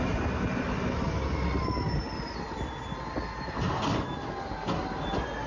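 Caterpillar 992C wheel loader's diesel engine running under load, a steady low rumble with high hydraulic whines over it, while the raised bucket dumps earth into a truck. A short louder rush about three and a half seconds in.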